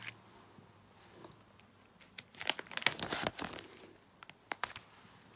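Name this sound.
binder pages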